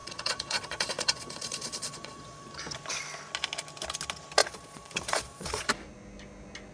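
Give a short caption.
Rapid small metallic clicks and jingles from cable connectors being handled, threaded and plugged together.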